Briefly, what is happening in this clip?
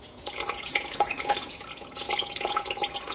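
Water poured in a thin trickle into a glass bowl of sourdough starter, dribbling and splashing.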